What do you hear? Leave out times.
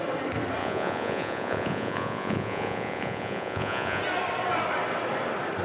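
Futsal ball being kicked and bouncing on a wooden indoor court, with short thuds scattered through a steady hubbub of voices in a large sports hall.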